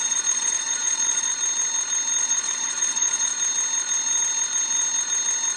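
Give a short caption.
Electric alarm bell ringing continuously with a fast, even ring.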